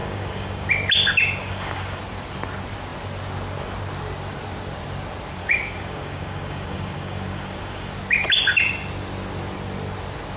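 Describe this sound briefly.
Songbird calls.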